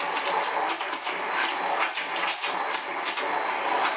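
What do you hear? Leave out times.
Immersion blender running continuously in a glass measuring cup, emulsifying eggless soy-milk mayonnaise and blending in the last of the oil, with frequent sharp clicks over the steady motor.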